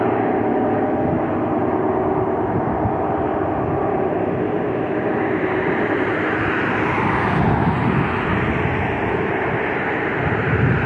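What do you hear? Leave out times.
Jet airliner's engines: a steady rush of jet noise whose tone sweeps slowly as the aircraft moves past.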